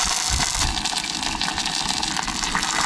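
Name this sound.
frying pan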